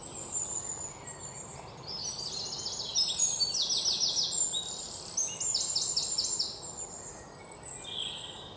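Several birds chirping and trilling, with quick runs of repeated high notes in the middle, over a faint outdoor background hiss.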